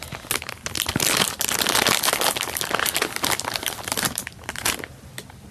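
Crinkling plastic of a Churrumais con Limoncito snack-chip bag as it is handled and a chip is taken out. The rustling stops about four and a half seconds in.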